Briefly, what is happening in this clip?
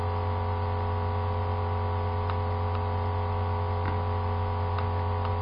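Steady electrical mains hum with a buzzing overtone, with faint computer-mouse clicks now and then.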